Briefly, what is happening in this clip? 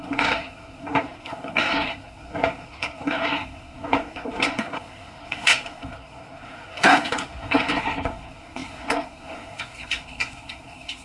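Hands handling a small object: a scatter of clicks, taps and short rustles.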